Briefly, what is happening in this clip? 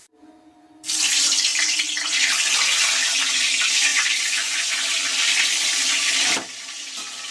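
A flat steel spatula scraping and stirring fried potato strips in a steel wok, in scattered scrapes and clicks.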